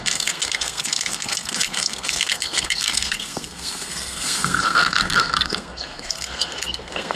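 Rapid, irregular clicking and tapping, densest in the first half, from a freshly netted rainbow trout flapping against a rubber-mesh landing net as it is handled.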